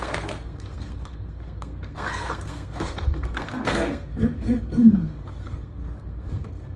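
Cross-stitch kit packets and papers handled on a table: rustling with scattered light clicks and taps as one kit is set aside and the next picked up.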